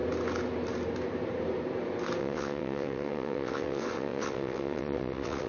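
Plastic 3x3 Rubik's cube being turned by hand, its layers giving scattered light clicks as the white cross is built, over a steady hum.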